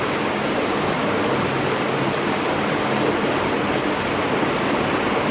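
Steady, even background hiss with no rhythm, and a couple of faint ticks near the middle.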